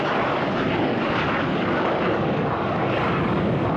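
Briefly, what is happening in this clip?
Airbus A321-211's CFM56-5B turbofan engines at take-off thrust as the airliner climbs away just after lift-off: a loud, steady rushing noise with a faint high whine.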